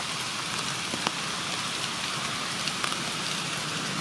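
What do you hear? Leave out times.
Steady rain falling on forest leaves.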